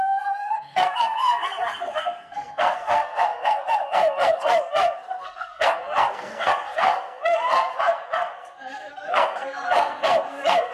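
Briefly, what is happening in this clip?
Dog crying.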